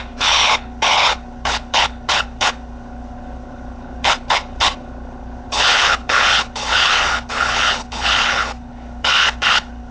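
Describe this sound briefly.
Airbrush spraying a light dusting coat of paint in many short bursts of hiss.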